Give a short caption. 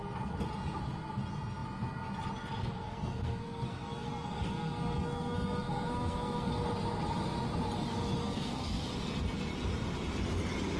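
Bombardier Flexity Classic light-rail tram pulling out of its depot and passing close by, its running gear giving a steady low rumble on the track.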